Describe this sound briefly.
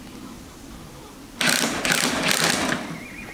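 Cordless drill driving 1¼-inch wood screws into 1x3 wood strips, in short bursts.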